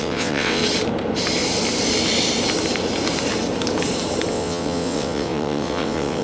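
Air being sucked steadily through a drinking straw out of a zip-top plastic bag, a long continuous hiss, with a few small crinkles of the plastic as the bag draws tight around its contents.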